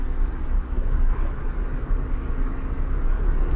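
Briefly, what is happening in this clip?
Steady road noise inside a moving car: low rumble of tyres and engine.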